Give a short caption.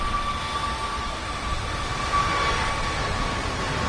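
Steady airport apron machinery noise: a continuous low rumble with several held whining tones that shift and swap over slowly, of the kind made by aircraft auxiliary power units, ground power units and jet engines around a parked airliner.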